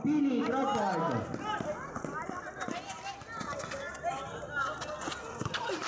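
Players and spectators shouting during a basketball game, loudest in the first second or so, with scattered sharp knocks of a basketball being dribbled on a concrete court.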